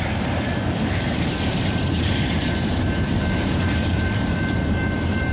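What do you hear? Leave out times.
Freight train of loaded covered hopper cars rolling past, its wheels clattering and squealing on the rails.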